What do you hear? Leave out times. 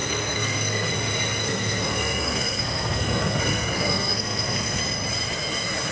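Loaded coal hopper wagons rolling past on a curve, their wheels squealing against the rails in several steady high-pitched tones over a continuous rumble.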